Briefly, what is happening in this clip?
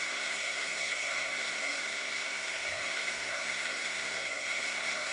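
Handheld craft heat tool running continuously, blowing hot air to dry wet watercolour paper: a steady rush of air with a high fan whine.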